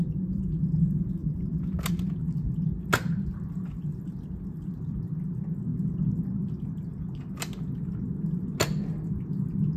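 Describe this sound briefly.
X-Shot Blastercorn spring-powered foam-dart blaster being primed and fired over and over.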